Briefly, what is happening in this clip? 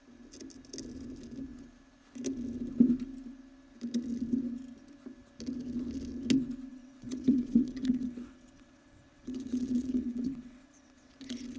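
Plastic bottom cover of an Acer Aspire F15 laptop being fitted and pressed down by hand: about fifteen short scraping, creaking bursts of hands working over the plastic, with a few sharp clicks as its clips snap into place.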